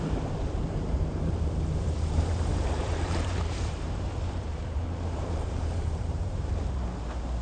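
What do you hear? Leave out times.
Small waves washing and breaking in the shallows, with wind on the microphone.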